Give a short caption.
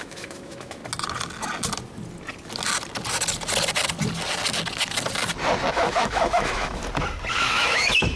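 A small shield at the back of a Jeep 3.6L intake manifold being worked loose by gloved hands: a run of clicks, rattles and scrapes.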